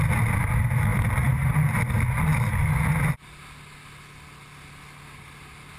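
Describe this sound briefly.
Water rushing and spraying as a skier is towed behind a ski boat, loud in two long stretches that start and stop abruptly. Between them, a steadier, quieter drone from the boat's engine.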